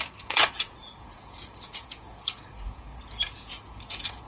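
Hands handling a WPL B-1 RC truck's plastic body: scattered small plastic clicks and rubbing, with one sharp click about half a second in.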